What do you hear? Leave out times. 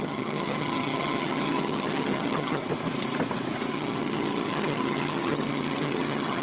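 Kubota TF 65 two-wheel tractor's single-cylinder diesel engine running steadily while the machine drives along, with a few brief clatters.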